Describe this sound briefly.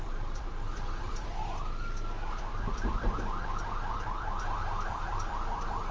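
Fire truck siren heard from inside the cab over the idling diesel engine.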